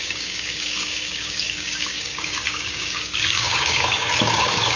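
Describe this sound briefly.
Kitchen tap running into a plastic bowl in a stainless steel sink while hands rub and rinse fish pieces, the water splashing over them.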